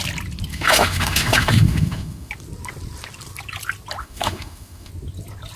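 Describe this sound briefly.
A hand splashing and sloshing in shallow muddy water while grabbing at fish.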